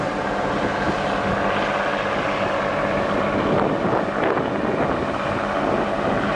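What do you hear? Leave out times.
Steady wind noise on the microphone over the continuous hum of a container ship's machinery.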